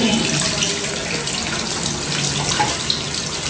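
Kitchen tap running steadily into a stainless steel sink, the water splashing through a metal mesh colander as food is rinsed in it by hand.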